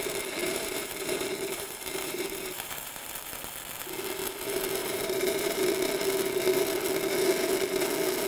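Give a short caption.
Stick-welding (SMAW) arc of an E6010 electrode crackling steadily, with a low hum under it, during a root pass on 4-inch steel pipe at about 75 amps.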